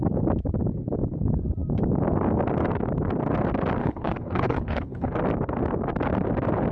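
Loud wind buffeting the microphone, a rough rushing noise that grows stronger and brighter about one and a half seconds in.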